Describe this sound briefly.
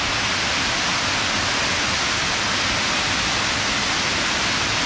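Waterfall of about 75 metres: a loud, steady rush of falling water.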